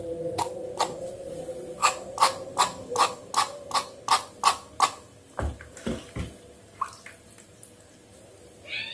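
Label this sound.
knife scraping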